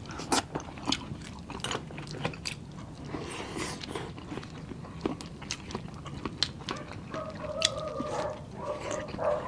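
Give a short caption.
Close-miked eating sounds: chewing and mouth smacks on oyster and shrimp, with frequent small sharp clicks and crackles.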